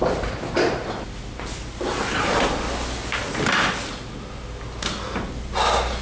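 A few separate knocks and clunks of household movement, like drawers or cupboards being shut, with soft rustling between them; the loudest knock comes about three and a half seconds in.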